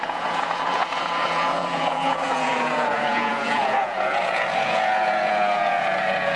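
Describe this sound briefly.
Outboard-powered race boat running flat out past on the river, its high engine whine falling steadily in pitch as it goes by. A lower, steadier engine note runs underneath.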